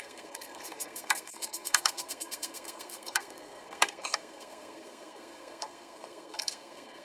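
A socket ratchet clicks in a fast, even run for about two seconds as the 17 mm mounting bolts of a 1996 Ford F-150's power steering pump are backed out. A few separate metallic clicks and knocks follow.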